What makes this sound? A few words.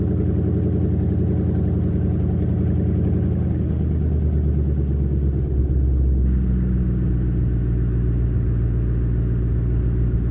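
car exhaust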